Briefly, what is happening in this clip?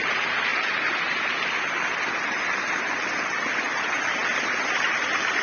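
Small shallow stream running over stones and pebbles: a steady rush of water.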